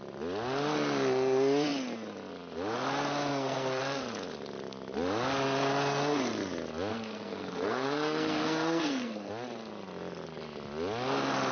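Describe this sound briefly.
Echo PAS-266 power head's small two-stroke engine driving the Pro Paddle power broom, revving up and dropping back over and over.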